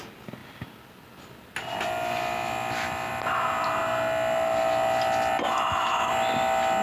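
Electric air pump of an automatic upper-arm blood pressure monitor inflating the arm cuff: a steady whirring hum that starts about one and a half seconds in and cuts off suddenly near the end, with a couple of faint clicks while it runs.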